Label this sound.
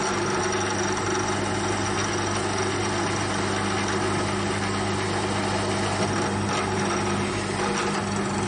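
drill press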